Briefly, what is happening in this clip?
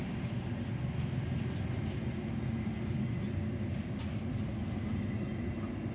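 Passenger train coaches rolling past close by, a steady rumble and clatter of wheels on the rails.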